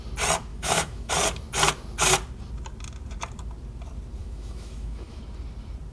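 Ratchet wrench on a wobble extension and deep socket loosening a 10 mm thermostat-housing bolt: six quick ratcheting strokes about half a second apart, then a few faint ticks.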